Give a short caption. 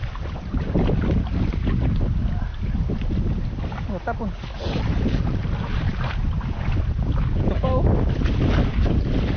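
Wind buffeting the microphone over splashing and sloshing of shallow stream water as a person wades and dips a mesh bag of fish in it, with a few short bursts of voice in the background.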